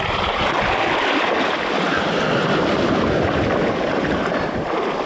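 Shallow surf washing in: a steady rush of water that swells a little through the middle.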